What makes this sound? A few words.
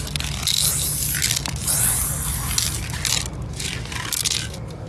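spray paint can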